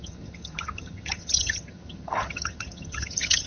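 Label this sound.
water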